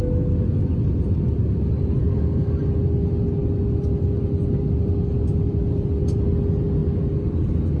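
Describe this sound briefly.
Cabin noise inside an Airbus A320-family airliner on approach with its flaps extended: a steady, loud rumble of engines and airflow.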